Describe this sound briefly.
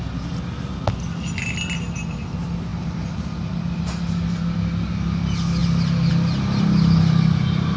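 A low, steady engine hum that grows gradually louder.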